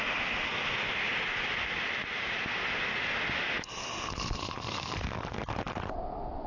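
A waterfall pours close to the microphone with a loud, steady rushing. About three and a half seconds in, spray and drops strike the camera directly, adding a dense run of crackling pops and knocks. Near the end the sound drops to a duller, muffled rush.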